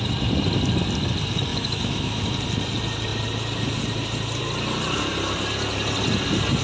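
A vehicle's engine running steadily under way, a low hum beneath a steady hiss of wind and road noise.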